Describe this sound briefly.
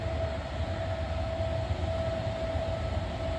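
LNER Peppercorn A1 steam locomotive 60163 Tornado approaching: a low rumble that grows steadily louder as it nears, with a steady high tone throughout.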